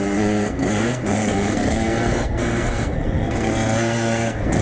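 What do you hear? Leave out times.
Dirt bike engine revving hard under riding load, its pitch climbing repeatedly and dropping back as the throttle is rolled off and opened again between jumps and corners, heard up close from the rider's position.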